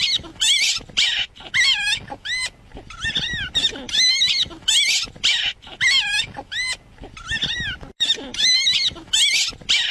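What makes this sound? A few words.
kitten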